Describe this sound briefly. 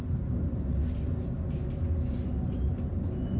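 Tram running along its rails, heard from on board.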